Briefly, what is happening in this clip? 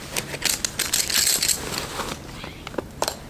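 Tent being pitched: nylon fabric and gear rustling with a few single knocks.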